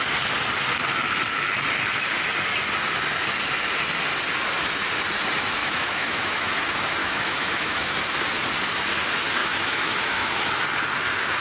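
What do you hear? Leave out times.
Märklin H0 model trains running on stamped-steel M-track.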